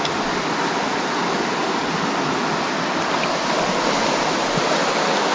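Small mountain creek running over rocks, a steady rush of water with no change in level.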